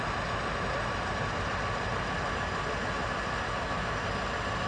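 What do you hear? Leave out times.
Uerdingen railbus (DB class 798 Schienenbus) running on its underfloor diesel engines as the three-car set rolls along the track. The engine sound is steady and even, with a faint constant whine over it.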